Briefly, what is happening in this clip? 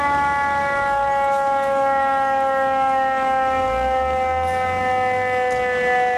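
Fire engine's Federal Signal eQ2B siren sounding its wail tone: one long, loud note whose pitch slowly falls.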